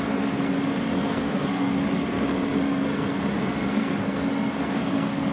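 Steady engine drone, holding one low pitch without change, over an even rushing hiss of wind and sea.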